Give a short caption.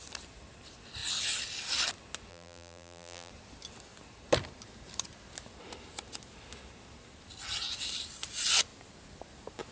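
ESEE Laser Strike and Spyderco Bushcraft knife blades slicing through a held sheet of paper in about six separate strokes, each a short rasping hiss. A few sharp clicks fall between the strokes.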